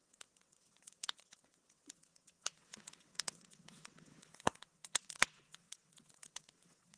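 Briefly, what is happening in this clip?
Wood fire crackling in upright log-block fire logs, with irregular sharp pops.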